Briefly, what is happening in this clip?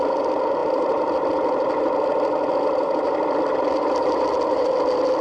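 Yamaha Midnight Star 1900's air-cooled V-twin running steadily under way, heard through a camera mounted on the motorcycle.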